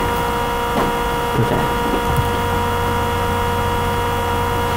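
Steady electrical hum with several pitched tones, a few faint clicks about one and two seconds in.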